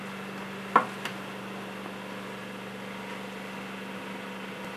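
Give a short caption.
The compressor of an old Soviet ZIL refrigerator running with a steady low hum.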